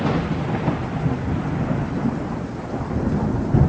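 A loud, deep thunder-like rumble, swelling again near the end.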